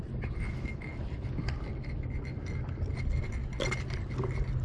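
Scattered light clicks, clinks and scrapes of a fish-lip gripper and hook being handled over a landing net as a catfish is unhooked, over a steady low hum.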